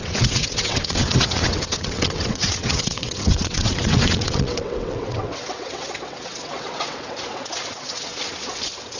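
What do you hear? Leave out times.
Chickens clucking.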